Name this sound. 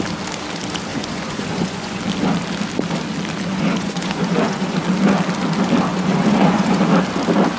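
steam locomotive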